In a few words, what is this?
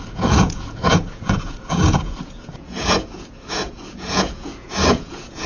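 wood gouge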